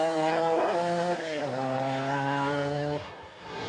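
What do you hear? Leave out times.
Rally cars driven flat out past the roadside in four separate passes, edited together. Each engine note climbs in pitch and drops back with the gear changes. The first is a Lancia Stratos's V6 and the last a Porsche 911's flat-six.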